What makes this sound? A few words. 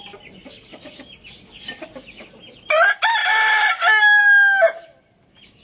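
rooster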